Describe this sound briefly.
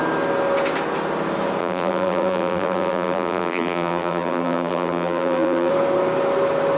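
Hankyu electric commuter train heard inside its leading car as it pulls out and gathers speed: a steady running hum and rolling noise, with whining tones from the drive that rise slowly in pitch.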